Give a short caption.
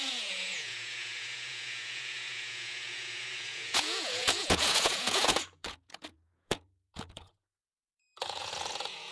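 FPV quadcopter's brushless motors and propellers whining, the pitch rising and falling with throttle.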